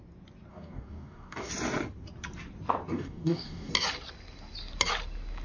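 Kitchen utensils and dishes being handled: scattered clinks and knocks, with one longer scraping sound about one and a half seconds in.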